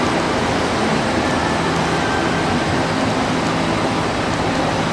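Steady machinery noise: an even, unchanging rushing sound with a faint low hum.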